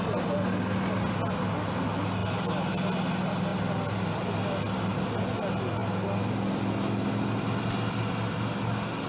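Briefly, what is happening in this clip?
Motorcade of vans and SUVs driving past, engines running and tyres on tarmac.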